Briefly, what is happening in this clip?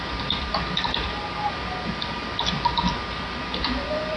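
Computer keyboard being typed on: faint, irregular keystroke clicks, several in quick runs, with short pauses between.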